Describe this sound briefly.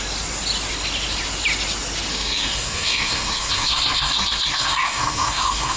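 Jungle nature ambience: frogs and birds calling over a steady high insect drone.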